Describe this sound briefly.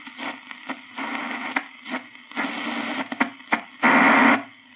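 Grundig 3160 valve radio tuned across its shortwave band, playing through its loudspeaker: hiss and static with crackles, short blips and signals that swell in and drop away as the dial moves.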